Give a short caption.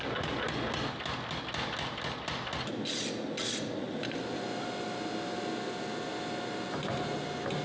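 Power hammer forging a red-hot dagger blade between its dies.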